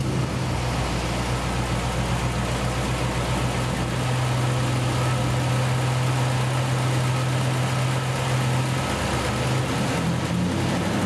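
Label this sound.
car engine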